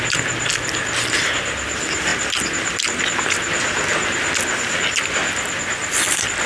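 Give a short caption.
Close-up eating sounds from eating rice and curry by hand: wet chewing and lip smacks, with fingers mixing rice on the plate. These make irregular sharp clicks and smacks throughout.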